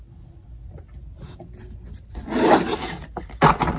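Tarot cards being gathered up and slid across a tabletop: a rasping rub about two and a half seconds in, then a single sharp knock, the loudest sound, as the gathered deck meets the table.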